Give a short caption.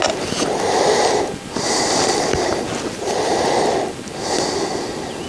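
Knife blade shaving a groove into a wooden cross piece.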